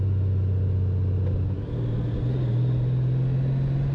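2018 Honda Gold Wing's flat-six engine running at road speed. Its steady low note steps up in pitch a little under two seconds in and again shortly after.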